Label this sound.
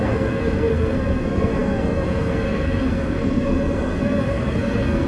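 freight train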